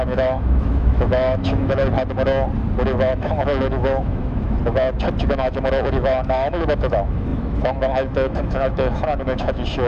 대한민국 서울특별시 강남역 - Gangnam Station, A Preacher on the Road
Gangnam Station, A Preacher on the Road
강남역, 길거리 전도사
서초구, 서울, 대한민국, October 2019